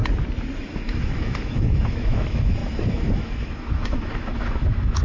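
Mountain bike ride on a dirt trail: wind rumbling on the microphone over the tyres' rolling noise, with a few sharp clicks and rattles.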